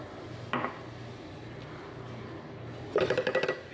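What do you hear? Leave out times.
A spice jar of powdered seasoning being shaken over a small ceramic bowl.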